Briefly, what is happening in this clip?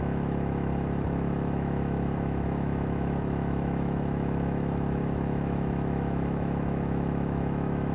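EENOUR DK3000iSDF inverter generator running steadily on LP gas, an even engine hum.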